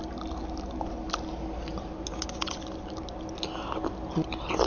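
A person chewing a spoonful of chocolate corn-puff cereal in milk, close to the microphone, with scattered small clicks and crunches.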